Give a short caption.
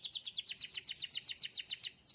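Domestic canary singing a learned plain prinia (prenjak sawah) phrase: a short high warble.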